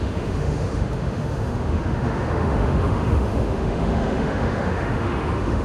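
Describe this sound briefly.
City street traffic.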